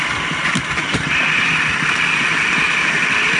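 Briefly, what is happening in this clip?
Steady running noise of a rail vehicle travelling along the track, its motor drone and wheel noise continuous.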